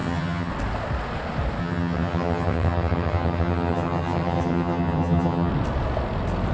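Steady outdoor background noise: a low rumble under an even hiss, with no distinct event.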